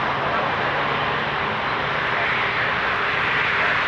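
Airbus A340-600's four Rolls-Royce Trent 500 turbofan engines running as the airliner taxis and turns onto the runway: a steady jet rumble and hiss, growing slightly louder near the end.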